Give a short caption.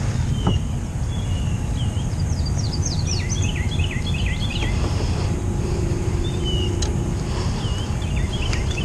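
Electric trolling motor on a kayak humming steadily.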